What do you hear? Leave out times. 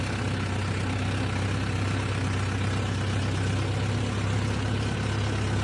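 Mahindra Yuvo 575 DI tractor's four-cylinder diesel engine running steadily under load, pulling a heavily overloaded trolley of soil, with a faint steady whine above the engine note.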